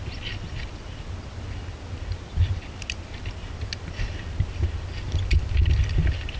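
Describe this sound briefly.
Irregular metallic clinks and knocks of tree-climbing gear as a climber works his way up the trunk on a rope, over a low rumble.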